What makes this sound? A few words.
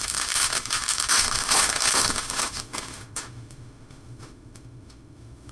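card pack wrapper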